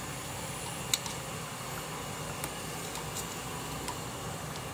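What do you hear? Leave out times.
A cat eating from a small metal bowl: irregular light clicks and clinks as its mouth and the food knock against the bowl, over a steady low background hum.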